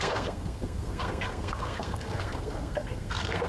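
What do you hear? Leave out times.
Raccoon splashing and dabbling with its paws in shallow water as it feels for fish, an irregular run of short splashes.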